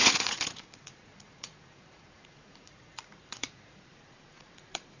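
Clear plastic packaging crinkling in the hands, stopping under a second in. Then a few faint, scattered clicks and ticks as the packaged toy is handled.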